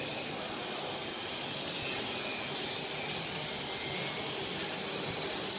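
Z-scale model train running on its track: a steady whir from the tiny locomotive's motor and the rolling of its freight wagons' wheels on the rails.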